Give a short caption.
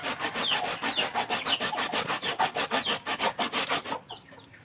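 Peeled cassava being rubbed by hand on a metal grater into a plastic basin: a fast, continuous rasping of repeated strokes, stopping briefly a few times.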